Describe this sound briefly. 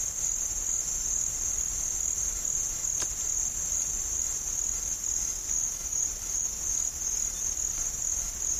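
Steady, high-pitched insect chorus: one unbroken trill.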